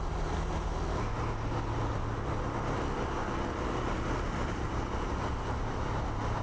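Honda CB 150F single-cylinder motorcycle engine running while riding along at speed, with steady wind and road noise. About a second in, the engine note drops to a lower pitch.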